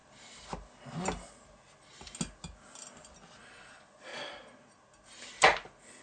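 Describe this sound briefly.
Chef's knife cutting a Hokkaido pumpkin on a wooden cutting board: irregular sharp knocks as the blade goes through the hard rind and strikes the board, with quieter handling of the pieces between.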